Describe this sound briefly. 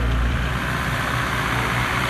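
Case SR200 skid steer loader's diesel engine running steadily as the machine drives across loose dirt.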